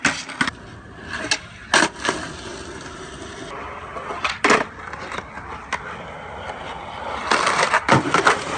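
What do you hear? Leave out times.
Skateboard wheels rolling on concrete, broken by sharp wooden clacks of the board hitting the ground as the skater pops and lands tricks, about a dozen over the stretch.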